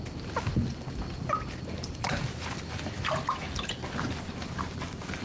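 Water dripping and plinking back into a tub of bathwater as a soaked puppy is lifted out, with a few small splashes; the loudest splash is about two seconds in.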